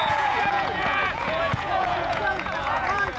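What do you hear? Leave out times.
Players calling and shouting to each other across an open football pitch.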